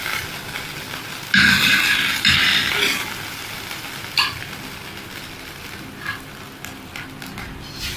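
A spatula scraping and knocking against a metal frying pan and bowl as fried bread slices are lifted out, with two sharp clattering knocks about one and a half seconds in and fainter clicks afterwards.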